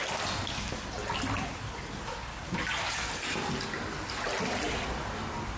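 Shallow stream water trickling, with three splashes: one right at the start, one about three seconds in and one near five seconds.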